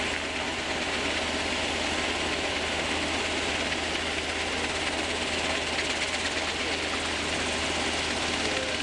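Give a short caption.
UH-60J helicopter hovering low overhead: the steady din of its main rotor and turboshaft engines, unbroken throughout.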